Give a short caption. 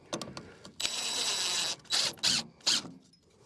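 DeWalt cordless impact driver driving 1¼-inch wood screws.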